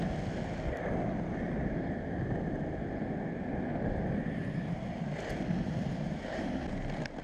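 Skateboard wheels rolling over rough asphalt: a steady, coarse rumble, with a few faint ticks.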